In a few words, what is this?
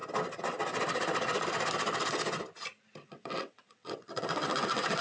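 hand saw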